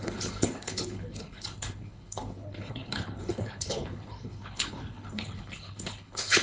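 Close-up eating sounds from boiled lobster: scattered wet lip smacks, finger licking and chewing, with a louder cluster of smacks about six seconds in.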